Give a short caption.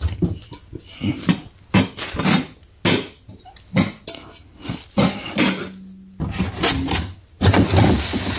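Stainless steel pots and glass lids knocking and clinking as they are unpacked and set down, with cardboard packaging and plastic wrap rustling and crinkling.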